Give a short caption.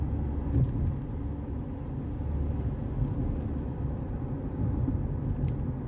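A car driving on the road: a steady low rumble of engine and tyre noise.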